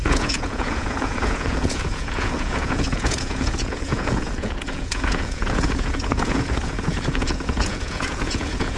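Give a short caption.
Mountain bike riding fast down a dirt singletrack, heard from a rider-mounted camera: a steady rush of tyres on dirt and wind, broken by frequent knocks and rattles as the bike hits bumps and roots.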